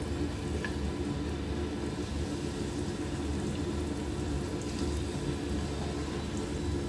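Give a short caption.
Puri deep-frying in hot oil in a small pan: a steady sizzle and bubbling over a continuous low rumble.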